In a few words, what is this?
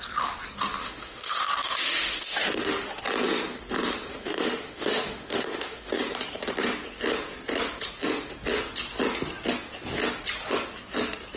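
chewing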